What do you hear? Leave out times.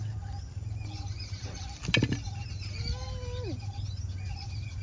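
Crisp tandoor-baked dough crust cracking as hands tear it open, a few sharp crackles over a steady low rumble.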